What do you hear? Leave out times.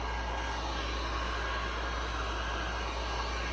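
Heat gun running steadily, a continuous blowing of hot air over freshly poured epoxy resin to pop surface bubbles.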